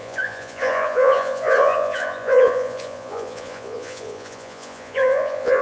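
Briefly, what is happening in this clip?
Several dogs barking and yelping in repeated bouts, their calls sometimes overlapping at different pitches: hunting dogs giving voice during a rabbit hunt.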